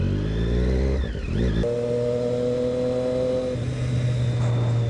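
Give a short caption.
Motor vehicle engine running steadily.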